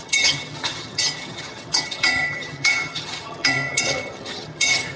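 Metal spatula knocking and scraping against a metal kadai, about two ringing clinks a second, as dried red chillies are stirred and roasted in a little oil.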